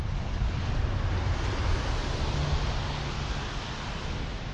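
Wind buffeting the microphone in a low rumble over a steady hiss of rain and traffic on wet pavement, the hiss swelling about two seconds in.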